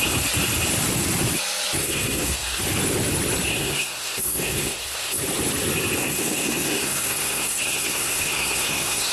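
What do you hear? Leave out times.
Handheld electric angle grinder running at speed with a steady high whine while its disc cuts a white floor tile. The grinding noise keeps dropping out and coming back as the disc bites into the tile and eases off.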